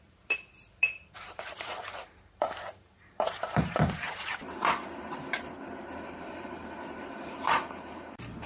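Kitchen food-prep sounds in quick succession: two light ringing clinks of a glass jar, then a whisk working cream cheese in a stainless steel bowl, and a knife slicing strawberries on a cutting board. Sharp knocks come through, the loudest near the end.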